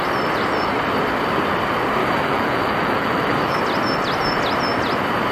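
Steady rushing outdoor background noise, with a small bird giving a few short, high chirps in two brief runs, and one dull thump just after the start.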